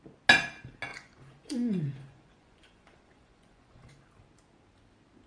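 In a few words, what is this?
coffee mug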